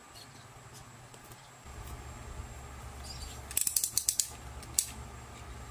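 Blade of a plastic snap-off utility knife being slid out, a quick run of ratcheting clicks from the slider, then one more click about a second later.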